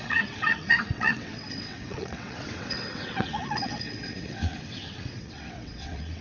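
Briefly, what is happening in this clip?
Domestic turkeys calling, with a Bronze tom among them.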